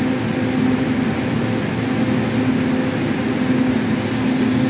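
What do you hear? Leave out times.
Chu-Kuang express passenger train standing at the platform, giving a steady hum with a constant low drone.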